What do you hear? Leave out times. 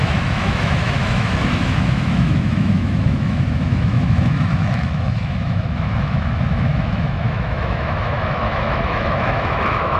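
Avro Vulcan's four Rolls-Royce Olympus turbojets whining at low power, with irregular low buffeting on the microphone.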